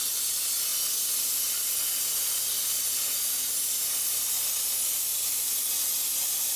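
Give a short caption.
Handheld plasma cutter cutting thin steel plate freehand: a loud, steady hiss of the arc and air, with a steady hum underneath.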